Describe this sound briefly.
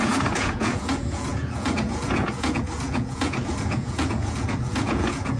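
HP Ink Tank 319 all-in-one inkjet printer starting a colour copy.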